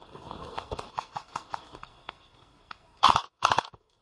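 Footsteps crunching on dirt and dry leaves, fading out over the first two seconds. Near the end, two short loud bursts of fire from an airsoft electric rifle (AEG).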